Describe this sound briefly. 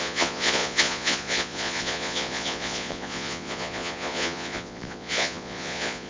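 Homemade dry rub of kosher salt, coarse black pepper, granulated garlic and chipotle chili powder sliding and rattling inside a large plastic shaker bottle as it is shaken to mix.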